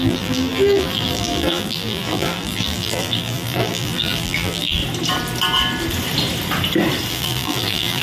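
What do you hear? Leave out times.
Water running steadily from a kitchen tap into a sink, with irregular knocks and clatters of utensils.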